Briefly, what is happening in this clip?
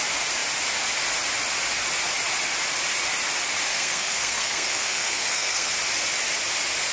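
Steady rush of a small waterfall splashing into a rock pool in a narrow sandstone gorge, an even hiss of falling water.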